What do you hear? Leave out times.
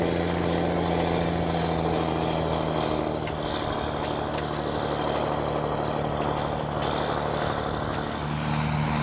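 John Deere 7920 tractor's six-cylinder diesel running loud through an open, straight exhaust pipe, pulling a land leveler under load.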